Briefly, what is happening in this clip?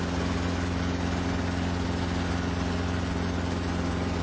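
Helicopter running steadily at constant speed, a low, even drone of engine and rotor with no change in pitch.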